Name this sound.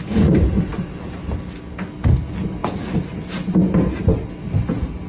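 object percussion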